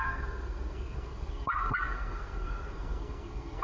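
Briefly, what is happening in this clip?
Hen turkey yelps made on a turkey call.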